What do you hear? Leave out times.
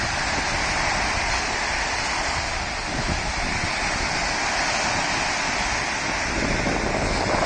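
Stormy reservoir waves breaking and washing onto the shore in a strong wind, with wind buffeting the microphone in a low rumble. Steady throughout.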